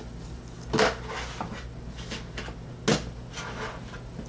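Hard clear plastic card holder handled in the fingers and turned over, giving two sharp plastic clicks, about a second in and about three seconds in, with a few fainter ticks between, over a low steady hum.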